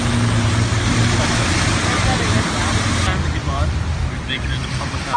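Outdoor waterfront ambience: a steady low engine-like rumble with a hiss of wind and surf. The hiss thins suddenly about two-thirds of the way through.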